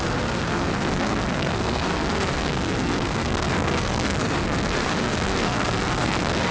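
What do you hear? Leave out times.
Yamaha MT-09 motorcycle riding at speed: heavy wind noise on the bike-mounted microphone, loud and steady, with the inline-three engine's note faint beneath it.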